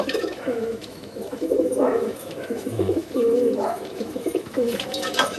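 Domestic pigeons cooing, several low calls overlapping and repeating one after another.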